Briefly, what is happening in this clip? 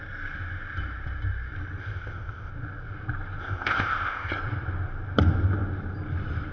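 Ice hockey play.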